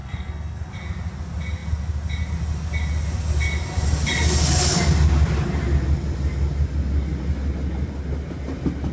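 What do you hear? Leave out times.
Metro-North commuter train running past along the platform: a steady rumble with clickety-clack of the wheels.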